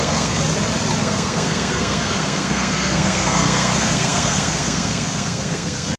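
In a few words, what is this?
ambient noise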